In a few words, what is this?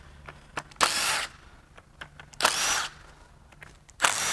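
impact wrench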